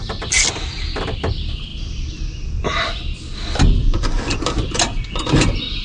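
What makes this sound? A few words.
hand tools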